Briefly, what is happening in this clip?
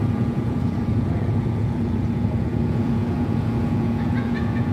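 Steady low rumble, the kind wind makes on the microphone, with a steady machine hum running through it.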